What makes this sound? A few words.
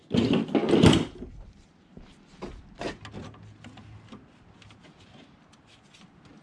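hand tools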